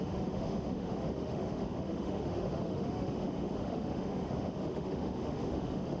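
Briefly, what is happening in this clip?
North Wing Maverick 2 ultralight trike's engine and pusher propeller running steadily at cruise, a constant loud drone.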